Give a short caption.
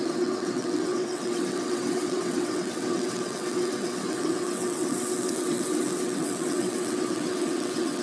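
Surgical suction aspirator running with a steady hum and hiss.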